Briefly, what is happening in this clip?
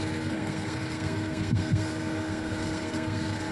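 Steady electrical hum from the recording setup, a faint drone made of several fixed tones.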